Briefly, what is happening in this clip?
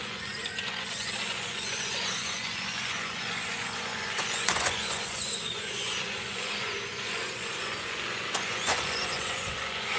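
Small electric motor and gearbox of a 1/24-scale SCX24 RC monster truck whining as it drives on carpet, the pitch rising and falling with the throttle, with a few sharp clicks.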